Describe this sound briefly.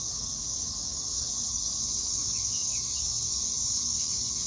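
Chorus of cicadas in the trees: a steady, high-pitched drone, deafening up close.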